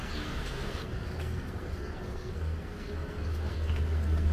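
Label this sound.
rumble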